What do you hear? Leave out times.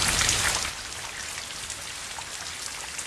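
Rain falling: a dense patter of drops that fades in and grows louder.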